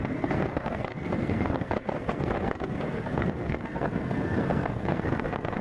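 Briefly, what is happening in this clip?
Yamaha Wildstar cruiser's V-twin engine running steadily at road speed, heard through heavy wind buffeting on the handlebar-mounted camera's microphone.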